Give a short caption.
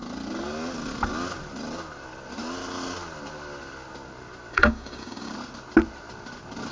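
Enduro dirt bike engine revving up and down as the bike is ridden over rough ground, with several sharp knocks.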